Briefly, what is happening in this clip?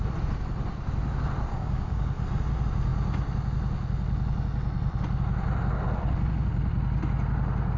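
Motorcycle engine running steadily while riding, heard from the rider's seat with wind and road noise.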